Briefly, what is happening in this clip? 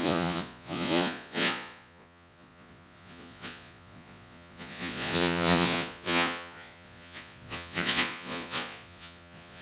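Packing tape being picked at and peeled off a cardboard shipping box, in several separate stretches of ripping and crinkling with short pauses between.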